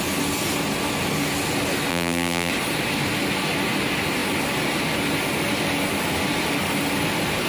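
Steady, loud industrial machinery noise with a constant hum, from a wood pellet mill running in the factory.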